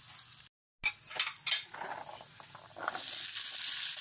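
Frying pan of corned beef sizzling softly, then a brief dropout, a few knocks and clatters, and from about three seconds in a loud, steady frying sizzle as diced raw potatoes are tipped into the hot oil.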